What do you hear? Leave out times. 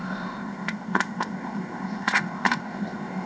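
Handling noise from a video camera: a steady low hum with about nine sharp clicks and taps scattered through, several in close pairs.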